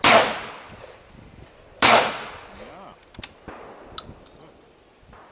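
Two shotgun shots from an over-and-under shotgun fired at a flying clay target, a little under two seconds apart, each ringing out briefly. A few light clicks follow.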